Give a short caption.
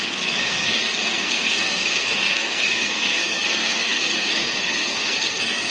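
Steady, unchanging workshop machinery noise, an even hiss with a hum beneath it.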